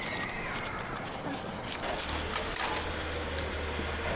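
Light clicks and taps from food-prep handling: a plastic-wrapped waffle held in gloved hands and cream being spread. A steady low hum comes in a little after two seconds.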